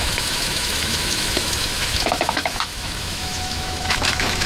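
Spices sizzling in hot mustard oil in a pot on a gas stove as the masala is fried and stirred. There is a steady hiss, with a quick cluster of metal knocks about halfway through and a few more near the end.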